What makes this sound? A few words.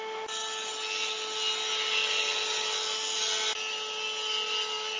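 power tool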